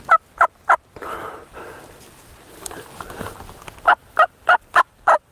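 Turkey yelping: two runs of about five short, sharp yelps each, one at the start and one about four seconds in.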